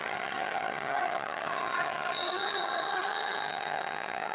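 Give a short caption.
Wrestling hall ambience: distant voices and calls from around the mats, with occasional dull thuds.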